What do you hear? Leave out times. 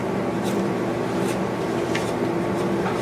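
Hand chisel paring white cedar: short, irregular scraping cuts and small ticks as chips lift from the wood, over a steady low room hum.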